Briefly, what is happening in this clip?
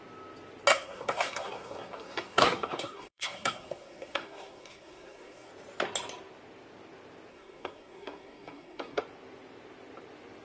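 Metal serving spoon scraping and clinking against a metal pot while scooping out cooked polao rice: irregular clusters of clinks, with a few lighter ticks between.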